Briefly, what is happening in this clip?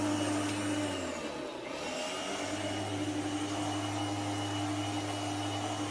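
Corded electric rotary lawnmower running with a steady motor hum while mowing grass.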